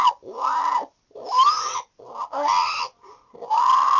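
A man's loud wordless cries, about five in quick succession, each under a second with short gaps between them and bending up and down in pitch.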